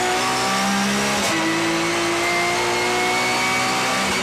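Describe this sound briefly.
Porsche 911 GT3 Cup race car's flat-six engine at full throttle, revving up through the gears with quick upshifts.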